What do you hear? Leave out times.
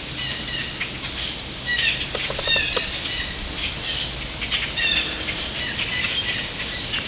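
A large flock of small black birds calling together: a dense chatter of short, overlapping chirps.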